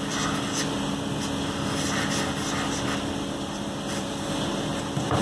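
Pen drawing short strokes on paper, a faint scratching, over a low steady hum. A single sharp tap comes about five seconds in.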